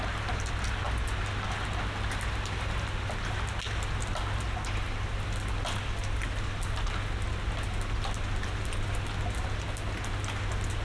berlin, sanderstraße: unter balkon - the city, the country & me: under balcony
the city, the country & me: july 17, 2012
99 facets of rain